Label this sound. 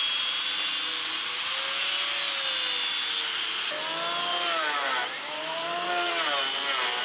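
power sander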